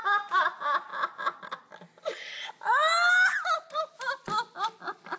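Rapid, high-pitched laughter in quick bursts, then a louder call that rises and falls a little past the middle, followed by more short laughs.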